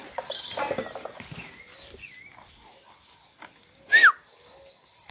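Steady, high-pitched insect drone with scattered bird chirps, and one loud falling bird call about three and a half seconds in.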